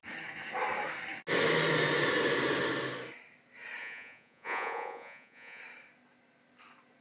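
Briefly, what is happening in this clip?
Electric juicer motor running with a steady whirr, broken up by several abrupt edits.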